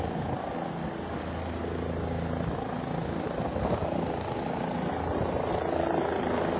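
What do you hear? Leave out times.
Helicopter's turbine engine and rotor running close by as it lifts off and climbs away, a steady low drone with rushing noise.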